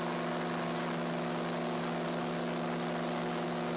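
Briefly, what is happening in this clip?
RAF 2000 GTX SE gyroplane's engine and pusher propeller running steadily in flight, heard from inside the cockpit.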